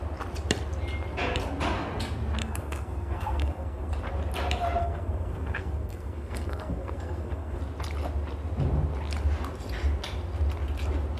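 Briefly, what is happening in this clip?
Two people eating: biting into and chewing a soft burger and forkfuls of chowmein noodles.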